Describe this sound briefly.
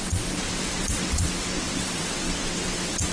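Computer mouse clicking: about ten short, irregularly spaced clicks over a faint, steady low hum.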